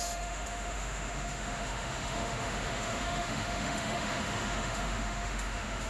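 The Teesta Torsa Express passenger train running past on the next track: a steady rumble of wheels on rails, a little louder about four and a half seconds in.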